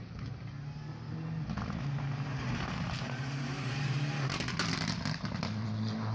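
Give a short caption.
Rally car engines at high revs passing along the stage.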